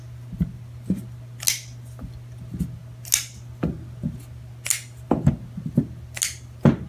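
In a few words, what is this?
folding knife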